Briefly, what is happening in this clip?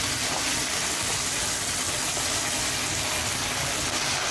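Gongura (sorrel) leaves sizzling in hot sesame oil in a kadai, a steady frying hiss.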